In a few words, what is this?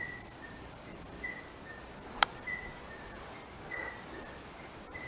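chirp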